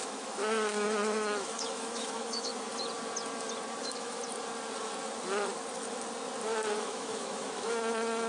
2 foraging bees
deux abeilles noires butinent des fleurs de bruyères en gros plan.
l'une et l'autre, parfois ensemble.
En fond sonore le bruit typique de la congrégation des mâles.
On entend les ajoncs craquer au soleil et quelques oiseaux.
Ile de Groix, Bretagne, France, été 2021
On peut écouter le son de la congrégation des mâles ici:
recorded withe Schoeps cmc6 mk41
recorded on Sounddevice 633
Two black bees (apis mellifera mellifera)are foraging, close up.
Background are flying lots of male bees. Birds, furze cracking at the sun
abeille, bee, beekeeping, bees, britany, butineuse, buzz, buzzing, groix, insect, insects, summer